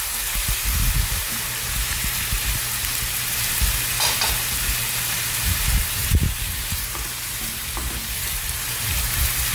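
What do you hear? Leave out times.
Fried onion and spice masala sizzling in a nonstick pan, loosened with a little water, while a spatula stirs and scrapes against the pan in frequent low knocks.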